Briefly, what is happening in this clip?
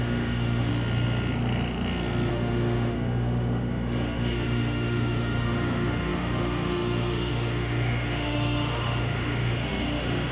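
Steel City table saw running steadily while a wooden strip is fed past the blade along the fence, with a steady low motor hum under the cutting noise.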